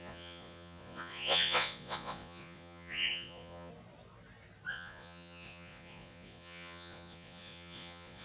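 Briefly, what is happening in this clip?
Short, high chirping calls, scattered and mostly falling in pitch.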